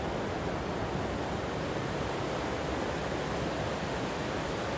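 Rain Oculus funnel waterfall, a large column of water pouring from a skylight bowl into the pool below, making a steady, unbroken rush of falling water.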